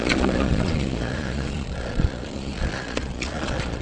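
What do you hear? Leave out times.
Mountain bike rolling fast down a dirt singletrack strewn with dry leaves: a continuous rush of tyre noise with frequent sharp clicks and knocks as the bike rattles over bumps and roots.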